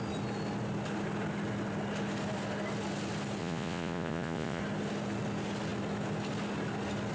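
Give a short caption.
Volvo EC290C tracked excavator's diesel engine running steadily under hydraulic load, with a constant hum. Several times, brick and masonry crumble and fall as the arm pulls the building down.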